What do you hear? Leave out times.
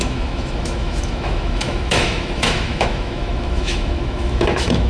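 Hand work at a steel motor control center cabinet: scattered clicks and knocks of tools, sheet-metal doors and parts being handled.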